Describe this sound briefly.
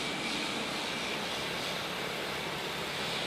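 Jet airliner engines running on the runway, a loud, steady rushing noise that holds throughout.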